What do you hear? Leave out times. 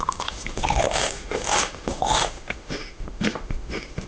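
Close-miked eating of Dickmann's chocolate-coated marshmallows: the thin chocolate shell crackles and crunches as it is bitten and chewed, with softer chewing between the bites. There are three bursts of louder crunching.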